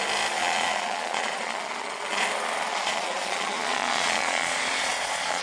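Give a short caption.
DB Monomill single-seater's small Panhard flat-twin engine running hard on the circuit, its pitch shifting up and down with the revs.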